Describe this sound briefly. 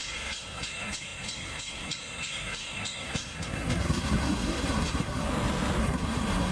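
Grade-crossing bells ringing as the gates lower.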